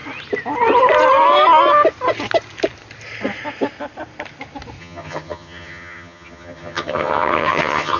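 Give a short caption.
Backyard hens clucking and calling while being hand-fed sunflower seeds.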